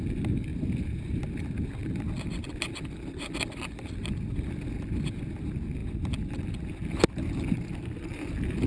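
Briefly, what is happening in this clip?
Mountain bike ridden down a snowy, bumpy forest trail, heard from the rider's camera: a steady low rumble of wind on the microphone and tyres over snow, with occasional sharp clicks and knocks from the bike over bumps.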